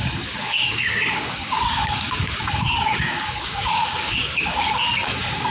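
A bird calling over and over, short two-part notes about once a second, with a faint low rumble underneath.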